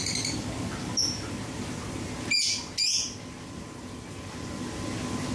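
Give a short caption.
Male Fischer's lovebird giving sharp, high single calls.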